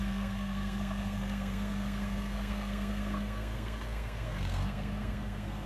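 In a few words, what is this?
diesel engine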